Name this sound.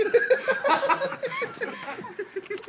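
laughter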